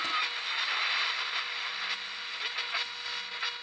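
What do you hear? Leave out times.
Static from a pocket ELPA AM/FM radio's speaker, a hiss that swells and fades in irregular bursts as the FM tuning dial is turned between stations.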